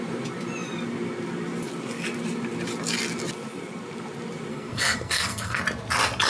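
Low steady room hum with a few faint ticks. About four and a half seconds in comes a quick run of wet mouth smacks and clicks from someone chewing soft cream-filled bread.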